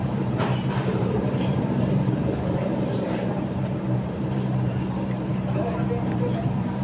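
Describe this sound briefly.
A steady low mechanical hum with several fixed pitches runs throughout.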